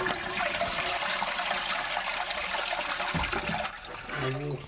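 A toilet being flushed: a loud rush of water through the pan and waste pipe, fading away near the end, with a knock about three and a half seconds in. It is a test flush to trace a leak into the floor.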